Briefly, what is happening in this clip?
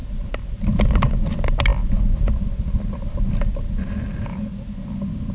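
Low, uneven rumble of air buffeting the microphone of a camera riding on a high-altitude balloon payload.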